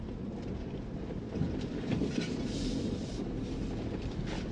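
A vehicle driving, heard from inside the cabin: a steady engine and road rumble, with one short knock about halfway through.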